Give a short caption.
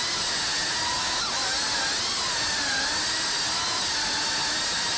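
A 3.5-inch cinewhoop FPV drone's motors and propellers whining loudly.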